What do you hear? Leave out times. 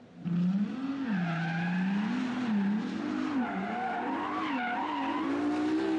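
A car engine revving up and down with tyres squealing.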